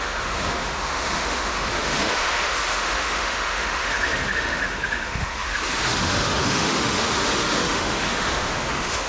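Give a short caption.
Small sea waves breaking and washing up a shingle beach.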